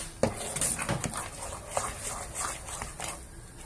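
Spatula stirring thick mashed-potato purée in a pot: irregular wet squelches and scrapes, several a second.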